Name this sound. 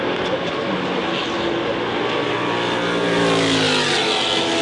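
race car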